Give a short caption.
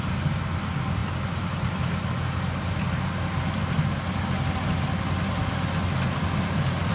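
Yanmar YH850 rice combine harvester's diesel engine running steadily under load as it cuts rice, the threshing machinery adding a continuous rushing wash. It grows gradually louder as the machine draws near.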